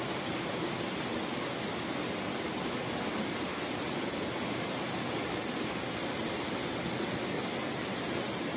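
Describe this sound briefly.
Waterfall pouring over boulders into a rocky pool.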